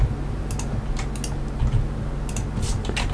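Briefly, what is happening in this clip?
Computer keyboard keys tapped at an irregular pace, about ten separate faint clicks, over a low steady hum.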